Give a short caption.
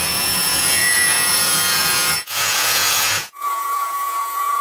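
Power saw cutting a thin luan plywood panel in short clips, the last one a Ryobi miter saw.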